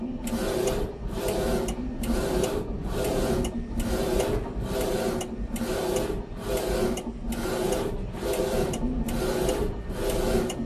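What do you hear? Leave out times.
NC-UV0406 UV flatbed printer's print-head carriage sweeping back and forth over a phone case.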